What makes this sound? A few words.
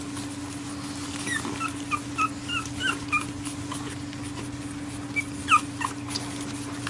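puppy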